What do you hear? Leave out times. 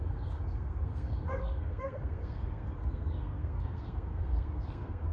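Small birds chirping steadily.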